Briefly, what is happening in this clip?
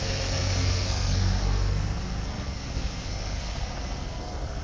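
Cars passing one after another on a street.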